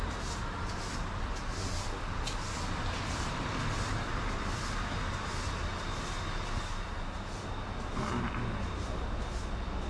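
Steady low street rumble of passing traffic, with the walker's footsteps about twice a second and a brief distant voice near the end.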